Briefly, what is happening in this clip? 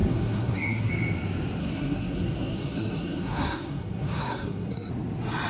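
Kyoto Subway 10 Series electric train drawing to a stop, with a low rumble and thin brake squeals.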